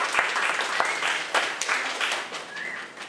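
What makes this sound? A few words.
applause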